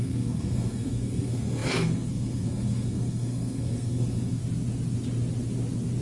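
Steady low hum over a background hiss, with one brief soft rush of noise about two seconds in.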